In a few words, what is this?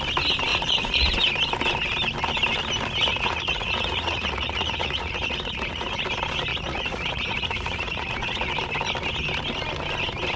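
chick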